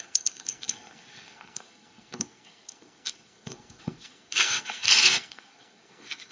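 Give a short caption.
Small steel planetary gears and pins of a Sturmey-Archer AW hub being slid into the planet cage by hand: light metal clicks and rubbing.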